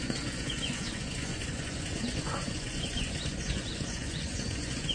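Outdoor ambience of small birds chirping faintly, short high notes scattered every second or so, over a steady background hiss.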